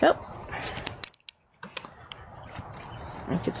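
Backyard hens in their coop, one giving a short call that slides down in pitch, while the coop's wire-mesh door and latch give several sharp clicks. A faint, thin, high whistling tone is heard twice.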